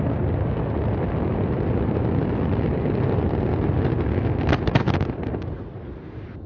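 Antares rocket exploding just after liftoff in a failed launch: a heavy, steady rumble of the burning vehicle, broken about four and a half seconds in by a burst of sharp loud cracks, after which the rumble dies down.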